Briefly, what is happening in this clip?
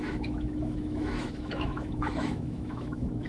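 Water sloshing and slapping against the hull of a small aluminium fishing boat, with a steady low motor hum from the boat running at trolling speed.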